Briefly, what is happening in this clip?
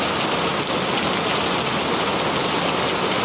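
Steady rain falling, an even hiss with a few sharper drop ticks here and there.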